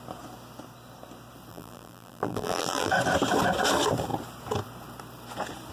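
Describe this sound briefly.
A large paper instruction booklet being handled and opened out.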